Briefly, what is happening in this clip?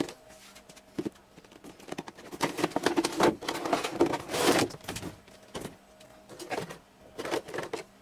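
Hands handling a boxed Sentinel action figure's plastic parts and its packaging tray: irregular rustling and crinkling with light plastic clicks and knocks.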